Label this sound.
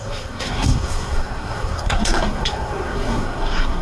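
clicks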